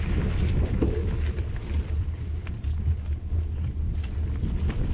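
Mountain bike rolling along a dirt trail, heard from a handlebar-mounted camera: a steady low rumble from tyres, frame and wind on the microphone, with scattered clicks and rattles as the tyres run over dirt and leaf litter.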